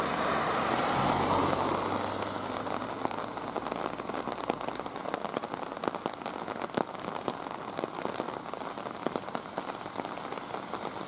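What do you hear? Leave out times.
Steady rain falling.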